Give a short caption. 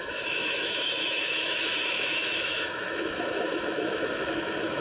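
A steady, even underwater noise heard through a camera housing.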